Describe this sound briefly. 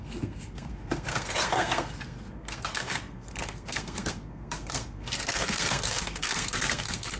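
Kitchen handling sounds: a plastic package crinkling and rustling in bursts, with scattered light clicks and taps around a stainless steel mixing bowl and whisk.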